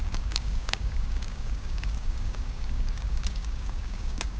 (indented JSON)
{
  "date": "2021-04-17 22:09:00",
  "description": "22:09 Berlin, Königsheide, Teich - pond ambience",
  "latitude": "52.45",
  "longitude": "13.49",
  "altitude": "38",
  "timezone": "Europe/Berlin"
}